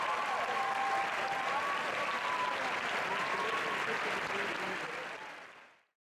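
Audience applauding, with a few voices cheering over it; the applause fades out near the end.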